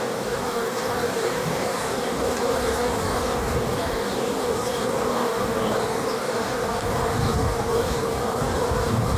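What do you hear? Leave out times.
Feral honeybee colony buzzing at its nest entrance, a steady dense hum of many bees flying and crawling around the hole.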